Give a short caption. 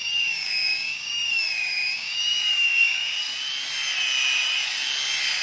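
Electric rotary car polisher whining steadily as its pad works the paintwork.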